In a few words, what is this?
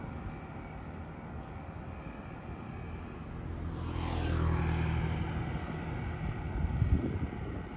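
engine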